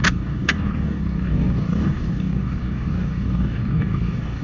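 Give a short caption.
Dirt bike engine running hard, loud and close, with wind and trail noise over a helmet-mounted microphone. A few sharp clicks stand out over the engine sound.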